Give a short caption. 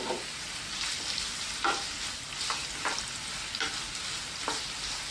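Diced potato, carrot and mushroom frying in a nonstick pan: a steady sizzle, with scattered clicks and scrapes as a wooden spoon stirs the vegetables.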